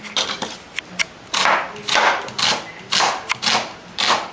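Kitchen knife cutting through half an onion onto a plastic cutting board: a run of short, sharp chops, about two to three a second.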